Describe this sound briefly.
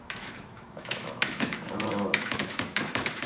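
A small terrier rummaging with its nose in a clear plastic bucket of toys: quick, irregular clattering and tapping of plastic.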